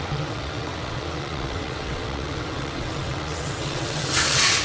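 Steady low rumble and hum inside a ThyssenKrupp machine-room-less traction elevator car while it travels between floors. A loud hiss rises about three and a half seconds in and peaks near the end.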